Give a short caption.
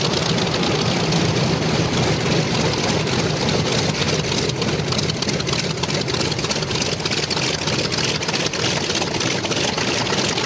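Grumman F7F Tigercat's twin Pratt & Whitney R-2800 radial engines running on the ground, a loud steady drone.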